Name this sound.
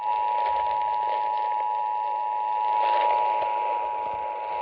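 emergency alert tone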